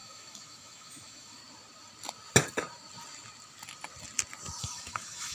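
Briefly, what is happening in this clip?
Sharp knocks and clicks from the phone being handled.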